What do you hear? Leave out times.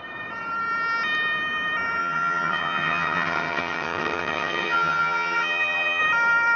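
German two-tone emergency siren (Martinshorn) on a fire brigade van, alternating steadily between a high and a low note, over the vehicle's road noise.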